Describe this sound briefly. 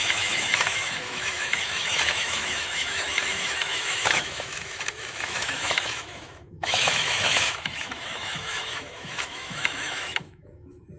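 Dry cat kibble rattling in a clear plastic tub, shaken steadily as a call to a cat.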